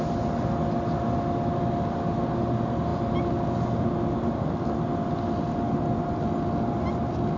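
A steady mechanical drone: a constant mid-pitched hum over low rumbling noise that does not change.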